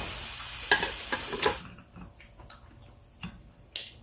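Pork sizzling on a grill pan for about two seconds, a steady hiss that cuts off abruptly. Then scattered light metallic clicks of kitchen scissors and tongs cutting and turning the meat on the pan, the sharpest about three and a half seconds in.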